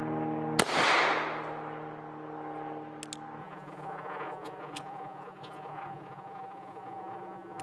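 A single shot from an antique Smith & Wesson New Model No. 3 revolver firing a black-powder .44 Russian cartridge: a sharp crack with an echo that trails off over about half a second. A few small metallic clicks follow as the gun is handled. Under it all runs a steady engine drone.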